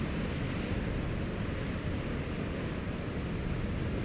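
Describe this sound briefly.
Heavy ocean surf breaking and churning against volcanic rock shoreline.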